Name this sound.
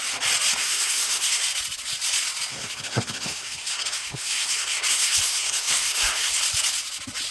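scrubbing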